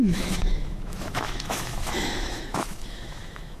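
Footsteps on the leaf-littered dirt of a forest trail, about two steps a second, after a short murmured "hmm" at the start.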